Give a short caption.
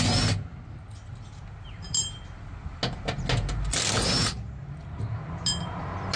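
A cordless power driver undoes the small bolts that hold a ride-on mower deck's spindle mounting plate.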